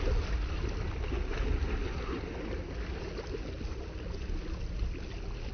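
Steady low rumble of wind on the microphone, with water washing against the rocks of a stone jetty.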